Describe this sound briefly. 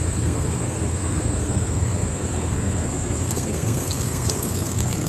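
Tap water running from an outdoor faucet and splashing over a freshly gutted char as it is rinsed by hand.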